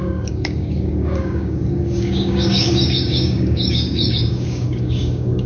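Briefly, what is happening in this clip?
Small birds chirping in quick runs of short high chirps, over a steady low hum, with a few sharp crunches of a cat chewing dry kibble.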